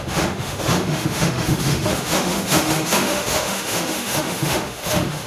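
Stiff stick broom scrubbing a wet metal door in a fast, even run of back-and-forth strokes.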